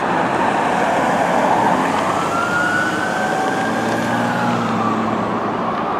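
Emergency sirens of a fire ladder truck and an ambulance responding code 3, slow wails rising and falling, over road traffic noise. The sound cuts off suddenly near the end.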